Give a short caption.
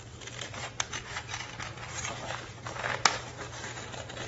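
Small scissors snipping through folded A4 paper: quiet, irregular snips with paper rustling as the sheet is turned, a few snips sharper than the rest.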